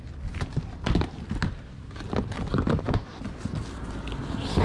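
Scattered knocks, taps and rustles of a plastic storage tote sealed with packing tape and cardboard boxes being picked up and handled.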